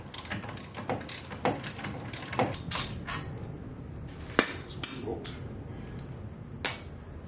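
Socket ratchet clicking in short strokes as a brake caliper bolt is backed out, then sharp metal clinks of tools or the bolt with a brief ring, two close together about four and a half seconds in and one more near the end.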